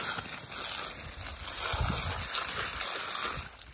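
Garden hose spraying a stream of water onto an elk skull, splashing off the bone onto the grass as maggots are rinsed away; the splashing eases briefly near the end.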